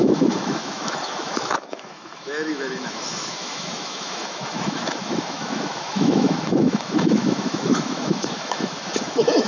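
Gusty wind buffeting the microphone, with a loud sharp crack about one and a half seconds in. Near the end, two more sharp cracks, the last of them a cricket bat striking the ball.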